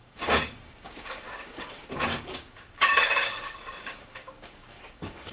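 Steel conveyor-belt rollers knocking and clinking as they are handled. The loudest clank comes just after two and a half seconds in and rings on, fading over about a second.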